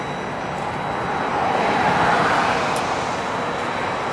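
Road traffic noise that swells as a vehicle passes, loudest about halfway through, then fades. A few faint clicks come near the end.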